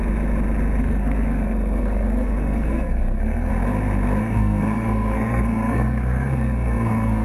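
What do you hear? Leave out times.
Hovercraft engine and fan running loud, heard from on board as the craft travels.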